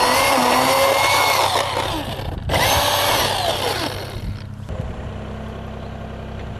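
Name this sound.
chainsaw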